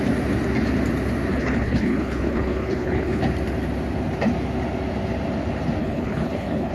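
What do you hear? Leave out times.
Class 43 HST diesel power cars passing, engines running with a steady drone.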